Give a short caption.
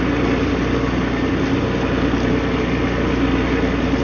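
A ship's engine droning steadily, with a low hum beneath and no change in pitch or level.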